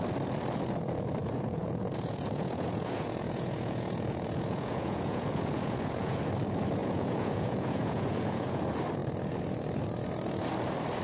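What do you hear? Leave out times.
Yamaha dirt bike's engine running steadily while riding along the road.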